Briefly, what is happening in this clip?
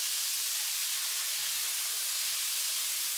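Cubed steak and sliced onions sizzling steadily in a hot frying pan as they sear. Tongs knock against the pan a couple of times.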